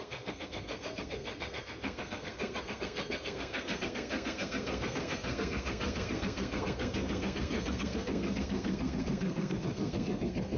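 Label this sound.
steam locomotive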